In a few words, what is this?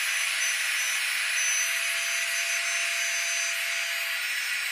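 air pump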